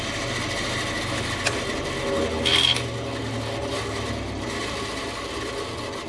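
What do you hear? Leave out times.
Bandsaw running, its blade cutting notches into a board.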